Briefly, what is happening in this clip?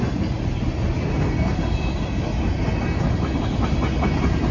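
Mixed freight cars of a long freight train rolling past close by: a steady rumble of steel wheels on rail with clickety-clack as the car wheels cross the rail joints.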